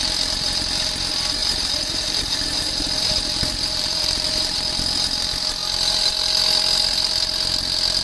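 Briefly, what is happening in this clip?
Several Hitachi power tools running at once: the CS40Y electric chainsaw cutting a log, cordless drills boring into wooden rounds, and a rotary hammer drilling concrete.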